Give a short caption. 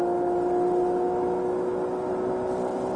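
Porsche 997 GT3 RS flat-six engine under full throttle in a high gear, its note climbing slowly and steadily just after an upshift.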